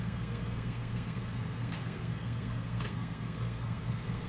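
A fan running with a steady low hum. Two light clicks of a metal spatula against the skillet come about two and three seconds in.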